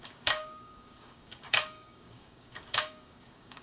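Buttonhole selector dial of a Bernina 1000 Designer sewing machine clicking into its detent steps as it is turned, now turning freely after being freed with penetrating oil. Three sharp clicks, each with a short ring, come about a second apart.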